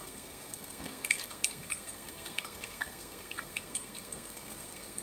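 Capped glass sample cell shaken by hand: faint liquid sloshing with scattered light clicks, as DPD free chlorine reagent powder is mixed into the water sample.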